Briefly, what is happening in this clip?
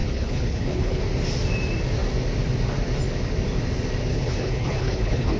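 Heavy diesel engine running steadily: a loud, even low rumble with a faint steady hum over it.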